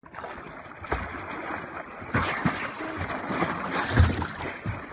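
Water splashing and sloshing against the bow of a small boat moving across a river. There are several louder splashes, the biggest about two and a half and four seconds in.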